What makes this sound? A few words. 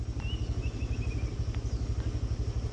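engine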